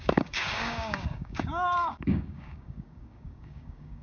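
Tennis rally on a hard court: sharp pops of the ball off the racket strings and court, with two short voice calls in the first two seconds.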